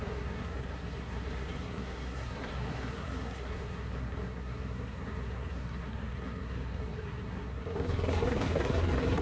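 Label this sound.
boat engine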